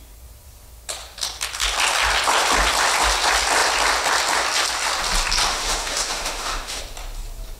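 Audience applause: a quiet moment, then clapping breaking out about half a second in, building quickly and fading away near the end.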